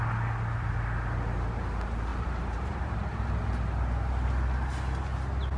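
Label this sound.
hum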